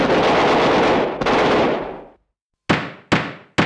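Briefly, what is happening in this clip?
Woodworking power tools in a run of edited clips.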